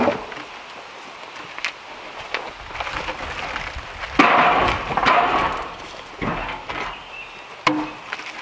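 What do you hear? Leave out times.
Pieces of sawn log and wood slabs handled by hand, giving sharp wooden knocks and clatter.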